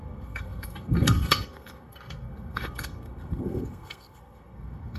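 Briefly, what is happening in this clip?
Small clicks and taps of plastic and metal parts of a drill bit sharpener being handled and fitted together.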